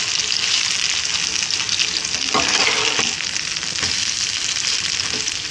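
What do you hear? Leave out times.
Masala-coated Indian mackerel frying in coconut oil in a nonstick pan: a steady sizzle with fine crackle.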